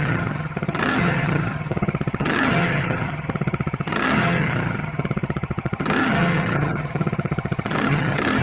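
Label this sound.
motorcycle exhaust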